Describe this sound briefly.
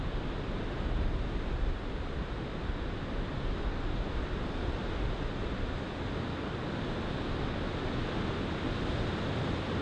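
Ord River water rushing steadily over the Ivanhoe Crossing causeway, an even wash with a low rumble underneath.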